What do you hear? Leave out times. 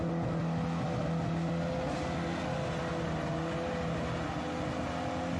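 Toyota Hilux pickup's engine working hard at high revs as the truck ploughs through deep mud.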